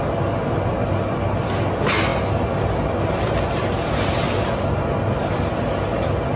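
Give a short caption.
Vertical feed mixer running with a steady drone as feed is bagged from its discharge chute.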